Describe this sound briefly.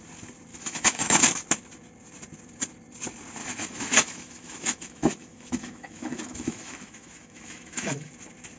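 Shiny gift wrapping crinkling and rustling as a parcel is unwrapped by hand.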